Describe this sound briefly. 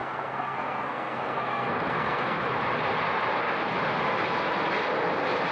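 Boeing 777-300ER's twin GE90-115B turbofans at take-off thrust.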